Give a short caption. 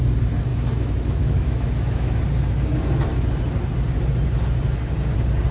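Steady low hum and rumble inside a Hitachi Build Ace Quality 80II elevator car riding upward.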